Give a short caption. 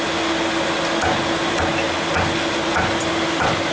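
A steady mechanical hum and hiss with a constant low tone, such as a kitchen fan or burner. Over it come a few scattered knocks and ticks of a cleaver on a wooden chopping block as roast chicken is cut up.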